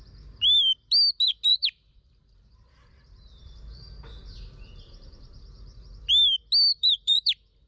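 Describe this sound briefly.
A female oriental magpie-robin (chích chòe than mái) calling.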